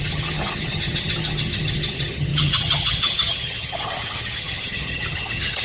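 Steady high-pitched chorus of insects such as crickets, with a run of louder chirps around the middle and one sharp click near the end.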